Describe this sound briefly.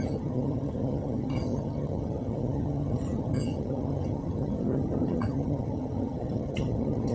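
Metal fork clinking and scraping on a ceramic plate as noodles are scooped up.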